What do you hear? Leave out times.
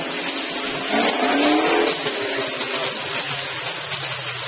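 Fountain water spraying from jets and splashing into the basin, a steady hiss.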